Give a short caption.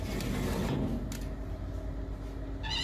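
Metal baking tray scraping and clattering against the wire rack of an electric countertop oven as it is slid in, in several separate knocks and scrapes.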